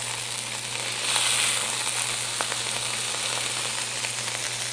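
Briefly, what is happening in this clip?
Ground beef (85/15) sizzling steadily as it sears on its freshly flipped side in a hot nonstick skillet.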